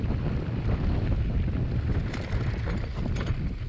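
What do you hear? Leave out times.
Mountain bike riding down a trail, its tyres and frame clattering over the ground, with heavy wind rumble on the microphone.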